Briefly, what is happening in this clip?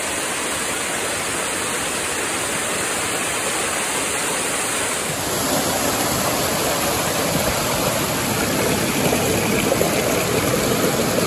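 Steady rush of a small creek waterfall cascading over rocks.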